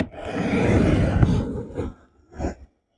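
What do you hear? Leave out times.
A box cutter slitting the packing tape on a cardboard box.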